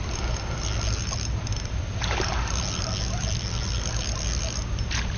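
Spinning reel being cranked as a small spinner is retrieved, over a low rumble of wind on the microphone. Near the end come a few light splashes as a bluegill strikes the lure at the surface.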